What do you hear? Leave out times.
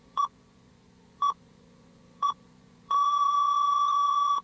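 Countdown-leader beeps at the head of a cable-TV tape.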